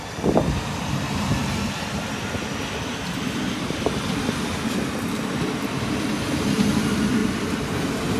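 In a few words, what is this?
train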